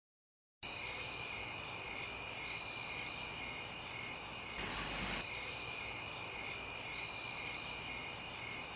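Crickets chirring, a night-time insect chorus: a steady high trill with an evenly pulsing layer beneath it, starting about a second in.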